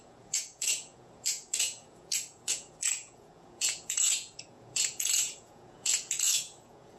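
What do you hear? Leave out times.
Marcolo Comet aluminum-handled balisong trainer being flipped.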